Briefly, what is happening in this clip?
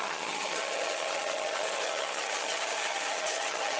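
Pistorius MNV-22-1/2 12-inch double miter saw running, with a steady hum and whine from its saw motors and blades.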